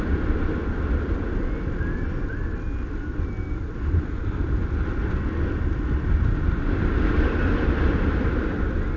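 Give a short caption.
Steady wind rushing and buffeting over the camera microphone in paraglider flight, a low rumble with some rise and fall in strength.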